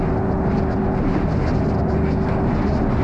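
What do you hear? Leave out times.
Volvo B7RLE bus's diesel engine and ZF automatic gearbox running steadily, heard from inside the saloon: a deep drone with a steady whine over it.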